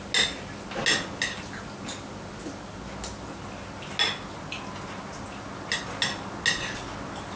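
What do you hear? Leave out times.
Metal fork clinking against a ceramic bowl while eating: about seven sharp clinks with a short ring, in two clusters.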